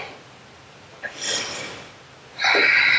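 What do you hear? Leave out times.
A woman's audible breaths, with no voice in them.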